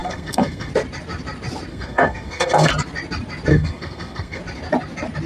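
Spoon stirring custard in a metal saucepan, kept moving so it thickens without lumps, with scattered light scrapes and clicks against the pan. Two sharper knocks come close together about two seconds in.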